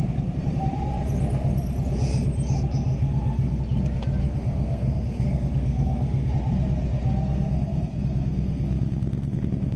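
Touring motorcycle engine rumbling steadily at low speed in slow stop-and-go traffic, heard from the rider's seat behind the fairing.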